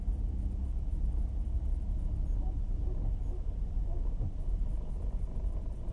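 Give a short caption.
Car engine and tyre noise heard from inside the cabin while driving on a sealed road: a steady low rumble.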